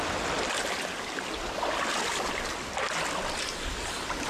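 Fast-flowing river water rushing past, its noise swelling and easing every second or so. A single sharp click comes near the end.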